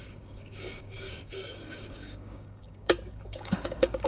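A sand-charged cloth scrubbing the inside of a wheel-thrown black burnished ware (BB2) pottery cooking jar: a few rasping strokes. From about three seconds in come sharp knocks and small water sounds as the jar is handled in a steel bowl of water.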